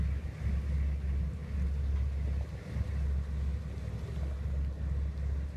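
Wind buffeting the microphone in gusts over a steady low rumble from a lifeboat under way at sea, with the sea's wash behind it.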